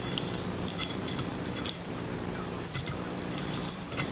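Dachshund chewing on a steel chair rung: its teeth click and clink against the metal bar in irregular sharp ticks with a short metallic ring, about one a second.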